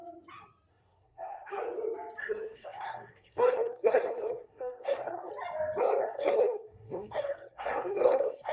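Shelter dogs barking over and over, the barks overlapping almost without a break apart from a short gap about half a second in.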